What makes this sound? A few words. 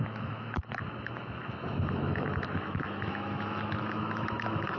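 electric motorbike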